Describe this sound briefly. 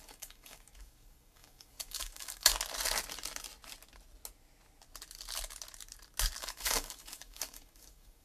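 Foil wrappers of Panini Donruss Optic football card packs being torn open and crinkled, pack after pack.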